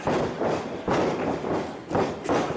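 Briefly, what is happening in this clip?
Repeated heavy thuds and slams of bodies hitting a wrestling ring's canvas, mixed with people shouting and calling out between the impacts.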